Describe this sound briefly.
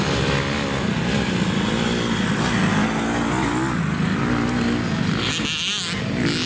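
Motocross bike engines racing around a dirt track, several bikes at once, the pitch rising and falling as the riders rev, shift and back off.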